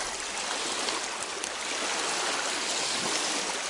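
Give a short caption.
Steady rushing wash of water at the reservoir shore, swelling and easing a little now and then.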